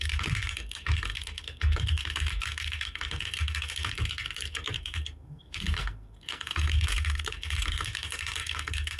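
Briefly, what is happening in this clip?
Fast continuous typing on a tenkeyless mechanical keyboard fitted with stock Durock Sunflower POM linear switches.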